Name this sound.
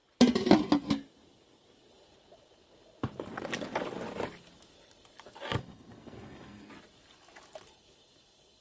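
ladle stirring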